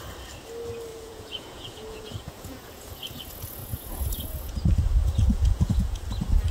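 Hoofbeats of a young Appaloosa filly trotting over dry pasture ground: dull thuds that start about four seconds in and grow louder as she comes close.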